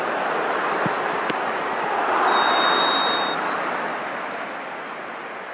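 Football stadium crowd noise, a steady roar from the stands that swells about two seconds in as an attack develops and then dies down. Two short knocks are heard about a second in.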